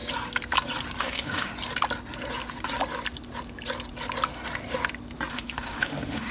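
Silicone spoon stirring flour into chicken drippings and vegetables in an enamelled Dutch oven: an irregular run of soft wet squelches and small scrapes as the flour is worked into the fat for gravy.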